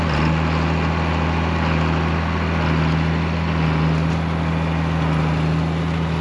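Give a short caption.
John Deere 4960 tractor's six-cylinder diesel engine running steadily while pulling a planter, a constant low hum.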